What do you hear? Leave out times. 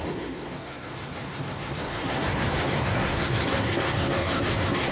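Gasoline chainsaw cutting a log lengthwise, its engine pitch rising and falling over and over as the chain digs into the wood and eases off.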